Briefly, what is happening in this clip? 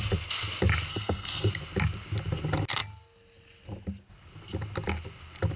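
Continual knocking and rattling handling noise from a camera mounted on a paintball gun that is carried on the move.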